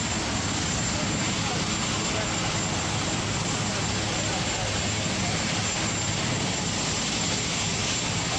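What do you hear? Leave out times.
A steady, loud rumble of engine noise, aircraft-like.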